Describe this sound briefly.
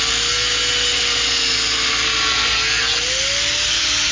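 Corded angle grinder cutting through a small metal piece: a steady whine that sags in pitch under load, with a hiss from the cut.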